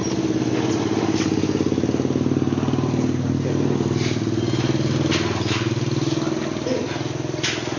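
An engine running steadily with a fast, even pulse. It swells at the start and fades away over the last few seconds.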